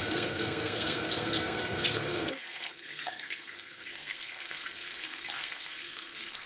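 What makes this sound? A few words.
water tap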